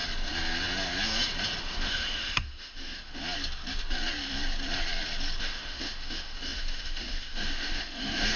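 Enduro dirt bike engine heard from the rider's helmet, revving up and dropping back again and again as the throttle is worked over rocky ground, with a steady rushing hiss over it. The engine note falls away briefly about two and a half seconds in, and a sharp knock comes near the end.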